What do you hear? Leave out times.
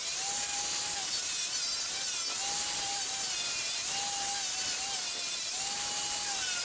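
Angle grinder with a sanding disc running against a wooden vase spinning on a lathe: a harsh sanding rasp over the motor's whine. The whine's pitch drops and recovers again and again as the disc is pressed into the wood and eased off.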